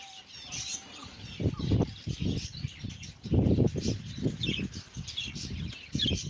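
Budgerigars chirping and twittering in quick high notes throughout, over repeated low muffled thumps that are loudest about three and a half seconds in.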